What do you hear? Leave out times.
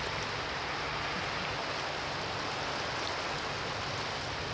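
Sea surf washing on a rocky shore.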